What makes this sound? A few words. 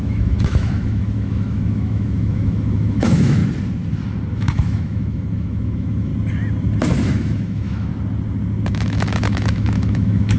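fireworks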